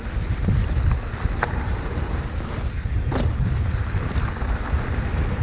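Wind buffeting the microphone of a mountain biker riding a dirt trail, a heavy uneven low rumble, with a few sharp clicks.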